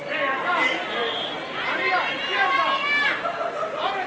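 Several voices calling out over one another, as players and the sideline call during a flag football play.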